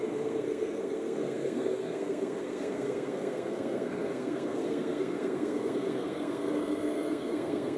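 Simulated diesel truck engines from the sound modules of radio-controlled model trucks, a steady idling hum.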